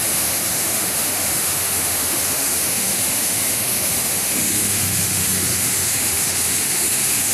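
Steady rushing noise of a waterfall mixed with light rain: an even, unbroken hiss.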